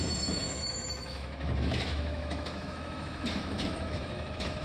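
Automated side-loader garbage truck with a high brake squeal that dies away about a second in. Its engine then rises in a deep rumble as the hydraulic side arm grabs and lifts a cart, with a steady whine and several sharp metallic clanks.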